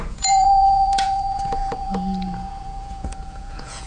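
A quiz-show ring-in bell chimes once, about half a second in: one clear tone that rings on and fades slowly through the next few seconds, with a few faint knocks after it.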